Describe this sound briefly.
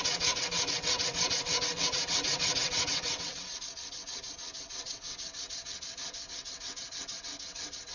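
Hand sanding of the steel blade of an antique drawknife, an abrasive stick scraped rapidly back and forth to take off rust.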